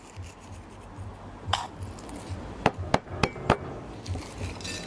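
Hand salting a raw flank steak on a plate: several sharp clicks between about two and four seconds in, and fingers rubbing the salt into the meat near the end.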